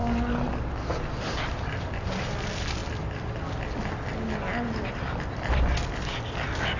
tamtamART.Taipei - dog
dog in the gallery, Sony PCM D50